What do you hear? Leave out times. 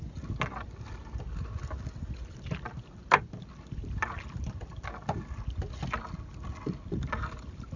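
Fishing net being hauled by hand into a small boat: wind rumbling on the microphone, with scattered knocks and rustles from the net and the hull.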